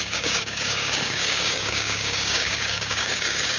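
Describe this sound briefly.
Snow shovel blade pushed steadily across a thin layer of snow, a continuous scraping crunch without a break.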